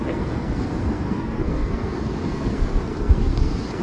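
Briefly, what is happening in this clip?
Wind blowing across the microphone: a steady rushing rumble, with a few faint short clicks.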